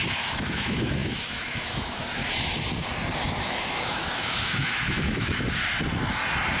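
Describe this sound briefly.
Radio-controlled scale LongRanger helicopter running steadily as it lifts off and flies, its motor and rotor blades making a continuous drone.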